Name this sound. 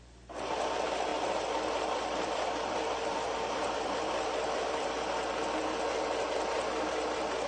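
sewing machine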